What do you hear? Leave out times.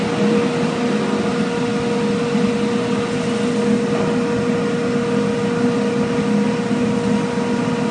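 Gabbiani panel saw running steadily: a constant machine drone with a steady hum.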